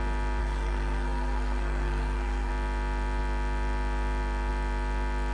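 Steady electrical mains hum with a buzzing edge on the live commentary audio feed, unchanging throughout.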